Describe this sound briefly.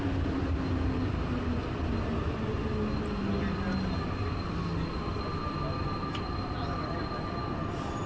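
Santiago Metro NS-93 rubber-tyred metro train running, heard from inside the car, with the whine of its traction motors falling steadily in pitch as the train slows into a station. The running noise eases off gradually, and a higher steady whine holds through the later part.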